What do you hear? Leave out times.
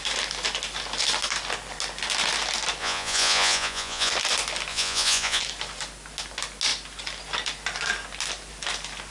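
A plastic bag crinkling and rustling as plastic Petri dishes are taken out of it. Scattered sharp clicks come from the dishes knocking together and being set on a wooden table.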